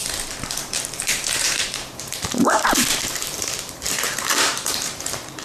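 Foil booster-pack wrapper crinkling and being crushed in several short bursts as a pack of trading cards is opened and handled, with a brief falling voice-like sound near the middle.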